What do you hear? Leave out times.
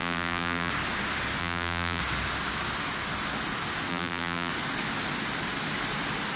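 Heavy rain falling steadily, an even, unbroken downpour.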